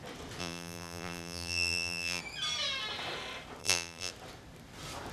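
A door opening: a few high, slightly falling squeaks, then a single sharp knock about three and a half seconds in.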